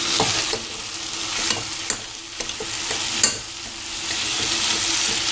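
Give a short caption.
Ground beef and onions sizzling in hot oil in a stainless steel pot while a spoon breaks up and stirs the mince. The spoon knocks sharply against the pot a few times.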